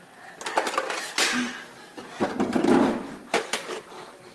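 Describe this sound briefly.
Irregular clicks, knocks and clatter of plastic toy foam-dart blasters being handled.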